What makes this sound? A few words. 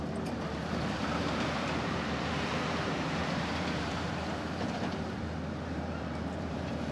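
skid steer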